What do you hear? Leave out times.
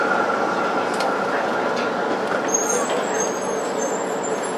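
Tram running on its rails, heard from the driver's cab.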